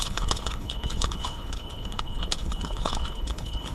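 Wrapper of a Topps Heritage baseball card pack crinkling as hands tear and peel it open, a quick irregular run of small sharp crackles.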